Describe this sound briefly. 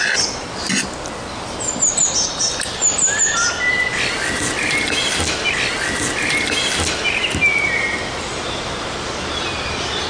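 Outdoor background with small birds chirping on and off.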